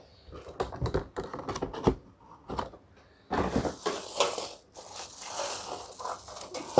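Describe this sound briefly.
Plastic wrapping rustling and crinkling, with scattered knocks and thunks, as a folding iron charcoal barbecue grill is taken out of its cardboard box and unwrapped.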